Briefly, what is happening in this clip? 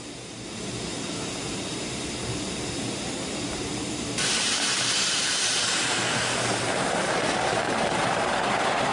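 Compressed air hissing through a hose into a newly welded inflatable board as it fills.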